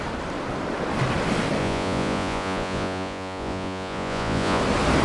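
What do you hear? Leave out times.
Small waves breaking and washing up onto a sandy beach.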